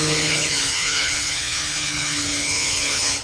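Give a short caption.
Angle grinder with an abrasive cut-off disc cutting into a galvanized steel bucket: a loud, high grinding hiss over the motor's steady whine.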